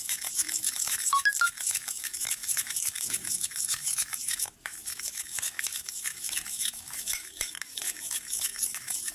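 Metal spoon stirring a wet paste fast in a ceramic bowl, with rapid scraping and clicking against the bowl, a couple of ringing clinks about 1 seconds in and two sharper knocks near the end.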